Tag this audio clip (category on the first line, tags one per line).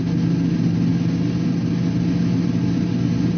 Sound effects > Objects / House appliances
air-fryer
beep
Phone-recording
press
run
start
stop